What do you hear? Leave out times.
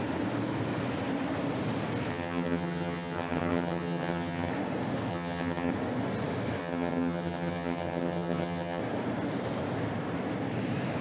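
Freight train wagons rolling steadily past close by, with a loud, continuous clatter of wheels on the rails.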